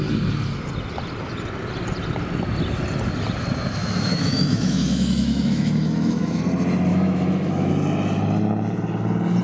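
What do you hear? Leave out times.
Loud, steady road-traffic noise from passing motor vehicles, engines humming and tyres hissing.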